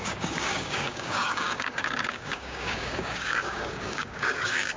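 Scissors cutting through a sheet of clear insulating plastic film: irregular rustling of the sheet with short, sharp snips.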